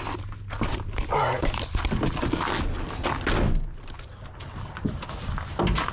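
Scattered knocks and thumps of someone rummaging in a pickup truck's cab and climbing out of it, with a heavy thump about three seconds in and another near the end.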